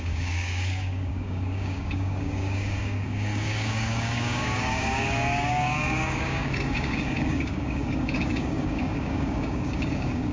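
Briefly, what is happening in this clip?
Race car's engine running hard, heard on board a WISSOTA Hornet dirt-track car.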